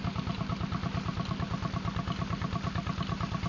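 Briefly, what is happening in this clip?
An engine idling steadily with a fast, even pulse.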